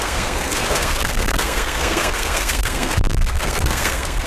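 Wind buffeting the microphone in a loud, steady rumble, over small waves washing against the shore rocks.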